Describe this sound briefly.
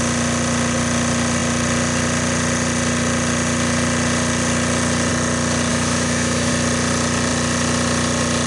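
Air-cooled Yanmar-clone diesel generator engine running steadily under heavy electrical load. Its speed is being trimmed by hand at the governor so that the output settles at 60 Hz.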